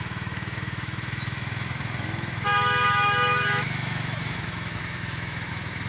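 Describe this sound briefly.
Vehicle horn honking.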